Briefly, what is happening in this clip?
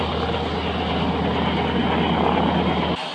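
North American T-6 Texan's nine-cylinder Pratt & Whitney R-1340 radial engine running at low power as the plane taxis: a steady low drone.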